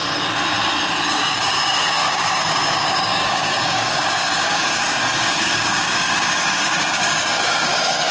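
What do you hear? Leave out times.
RC scale model Mil Mi-24 Hind helicopter flying, its rotors and drive giving a steady whine.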